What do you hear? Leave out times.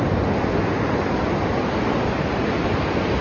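Ocean surf breaking and washing up a sandy beach close by, a steady rush that swells and eases with each wave.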